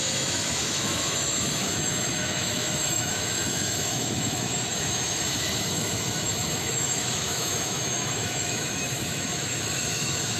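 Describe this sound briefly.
Boeing Vertol 234 Chinook running on the ground with both rotors turning: a steady high turbine whine over a dense rushing engine and rotor noise.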